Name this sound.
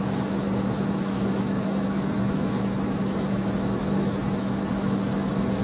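hum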